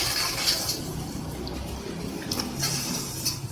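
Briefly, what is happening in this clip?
Automatic fish-filleting machine running with its water spray splashing.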